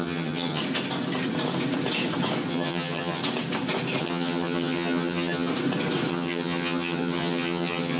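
Busy commercial kitchen at work: knives chopping on cutting boards and metal utensils clattering in a fast, uneven patter of clicks over a steady hiss from the wok burners.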